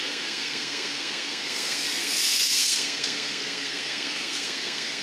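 Steady rushing noise of a glass studio's gas-fired glory holes and furnace, with a loud hiss lasting about a second at the glassblower's bench about halfway through.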